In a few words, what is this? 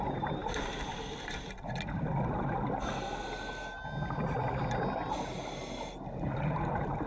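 snorkel breathing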